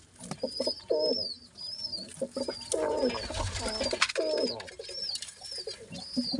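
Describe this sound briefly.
Pigeon squabs begging while an adult pigeon feeds them beak-to-beak.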